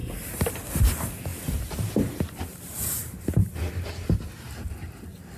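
Handling noise from a phone moved around close against fabric and bedding: irregular soft thumps and knocks with brief rustling, the loudest thump about half a second in.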